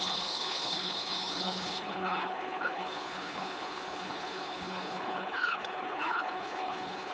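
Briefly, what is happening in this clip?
Metal lathe turning down a steel Tesla Model S half-shaft: the machine runs with a steady hum of held tones and a high whine from the cut.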